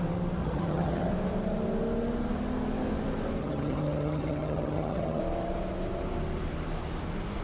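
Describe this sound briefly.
In-cabin sound of a 2007 VW GTI's turbocharged 2.0-litre four-cylinder being driven hard at track pace.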